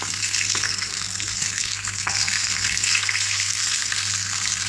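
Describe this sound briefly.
Batter-coated Bombay duck fillets frying in hot oil in a pan: a steady sizzle full of fine crackles and pops.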